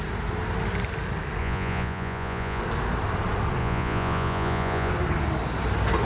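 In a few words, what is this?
street traffic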